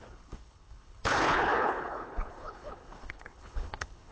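A single shotgun blast from a Remington 870 12-gauge pump-action, fired about a second in, with a long fading tail.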